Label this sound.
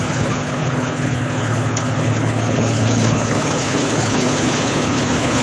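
background hum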